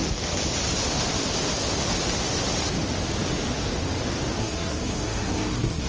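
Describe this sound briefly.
Steady, unbroken rush of a waterfall's falling water.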